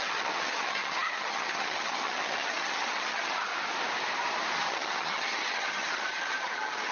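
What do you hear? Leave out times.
Steady, loud rush of water pouring up and over a FlowRider surf machine's standing wave, churning into white foam.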